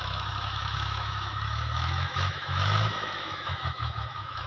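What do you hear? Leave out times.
Fiat 480 tractor's diesel engine running steadily as it pulls a tillage implement through the field.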